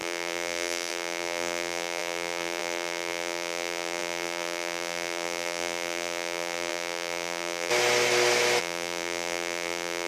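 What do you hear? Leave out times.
Steady hum made of several constant tones over an even hiss.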